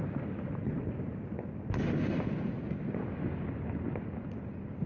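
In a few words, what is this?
fireworks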